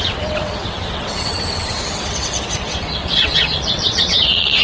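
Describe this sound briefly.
Small songbirds singing and calling, with repeated rapid trills and short chirps, over a faint steady low hum.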